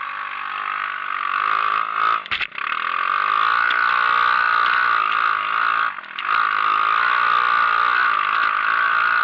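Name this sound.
buggy engine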